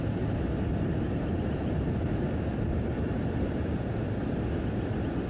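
Steady, even low rumbling background noise with no distinct events, the kind that wind or distant traffic makes on an outdoor recording.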